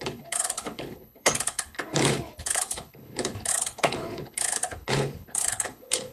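A mechanical clock being wound with a key: the winding ratchet's click and pawl clicking in short rapid runs, about one to two runs a second, as the key is turned in repeated strokes.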